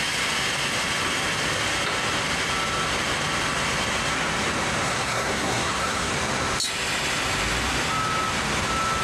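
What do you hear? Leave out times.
Steady machine noise of an automated palletizing line.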